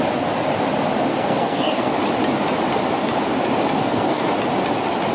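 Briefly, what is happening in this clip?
Steady rushing of a fast river current over rapids below a dam.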